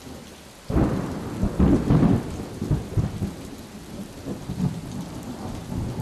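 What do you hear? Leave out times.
Rain hissing steadily.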